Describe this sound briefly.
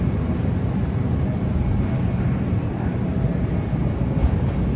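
Supermarket background: a steady low hum and rumble from the store's machinery, such as air handling and refrigerated display cases.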